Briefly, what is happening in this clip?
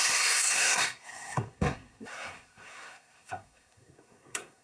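Wooden parts being handled, knocked and set down on a board.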